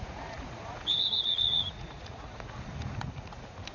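Referee's pea whistle blown once, a single shrill, warbling blast of just under a second, starting about a second in.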